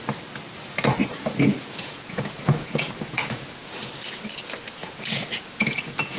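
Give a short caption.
Metal gears and shafts clicking and clinking as they are handled and fitted inside an early Shovelhead four-speed gearbox case: scattered, irregular light knocks with short pauses between them.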